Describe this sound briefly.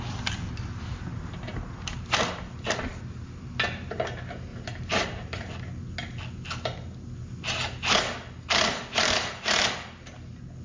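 Cordless impact wrench hammering on the bolts of a Rayco RG50 stump grinder's cutter-shaft pillar bearing, in repeated short bursts.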